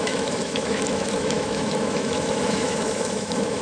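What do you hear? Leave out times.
Battered paddlefish fillets deep-frying in oil at about 350 degrees: a steady sizzle with small crackling pops.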